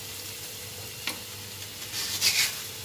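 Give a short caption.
A wooden spatula stirring peanuts in a frying pan.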